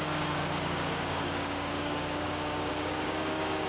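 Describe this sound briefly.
Engines of pistachio harvesting machinery running steadily, the sound changing abruptly several times as the footage cuts between machines. It is loudest.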